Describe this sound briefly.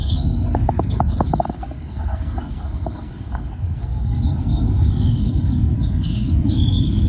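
Several small birds chirping and singing.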